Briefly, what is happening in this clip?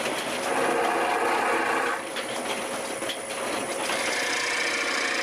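Wood lathe running while a turning tool cuts into the inside of a spinning wooden bowl blank, hollowing it deeper.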